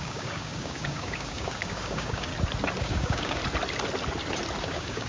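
A crowd of koi splashing at the water's surface as they jostle for food: a steady patter of many small splashes and slaps.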